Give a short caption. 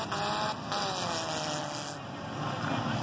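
A large pack of race cars running laps together, many engines at once with overlapping pitches that rise and fall as the cars accelerate and pass.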